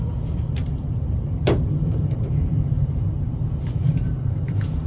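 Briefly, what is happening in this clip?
Hand tools clinking: a few sharp metal clicks.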